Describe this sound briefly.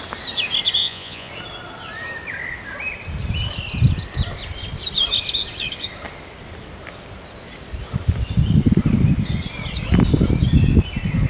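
Small birds singing and chirping in repeated short phrases.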